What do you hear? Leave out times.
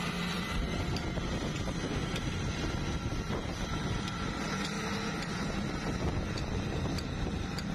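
LiuGong ZL50CN wheel loader's diesel engine running loud and steady as the loader pushes dirt.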